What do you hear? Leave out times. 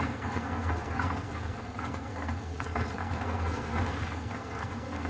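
Irregular crunching and clattering.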